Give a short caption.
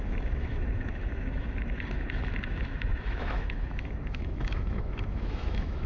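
Wind rumbling on the microphone of a GoPro Hero 8 as it slides along a stretched jute twine line.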